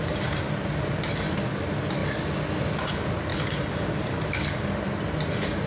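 Prawns and spring onions being stir-fried in a stainless steel wok: a steady sizzle, with a metal spatula scraping and pushing the food around the pan and a few sharper scrapes. The burner has just been switched off, so the sizzle comes from the pan's leftover heat.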